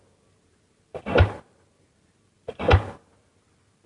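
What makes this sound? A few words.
pile driver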